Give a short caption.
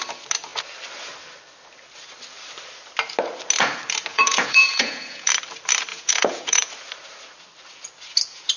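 Tools at work on the bolt of a Peugeot 206 rear axle's anti-roll bar side plate as it is undone.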